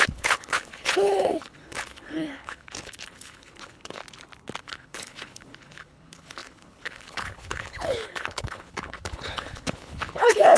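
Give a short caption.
Footsteps crunching on gravel as someone walks, with the camera carried low over the ground, many irregular short crunches.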